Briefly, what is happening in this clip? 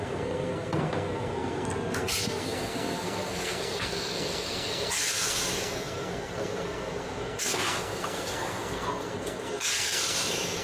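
Steady hum of an M7 commuter railcar heard inside its small restroom, with several held tones.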